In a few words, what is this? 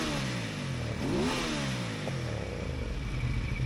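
motorcycle engine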